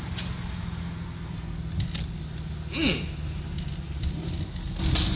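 Car engine and road rumble heard from inside the cabin while driving, low and steady. A short sharp click comes about five seconds in.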